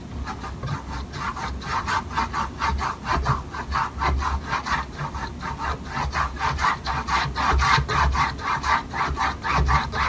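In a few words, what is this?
paintbrush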